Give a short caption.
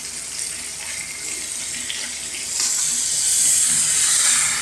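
Flour-coated tilapia pieces frying in a pan of hot oil.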